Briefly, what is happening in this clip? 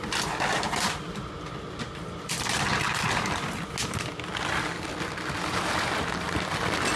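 Dry dog kibble poured from a bag into a ceramic bowl: hard pellets clatter and rattle against the bowl in several uneven pours, some louder than others.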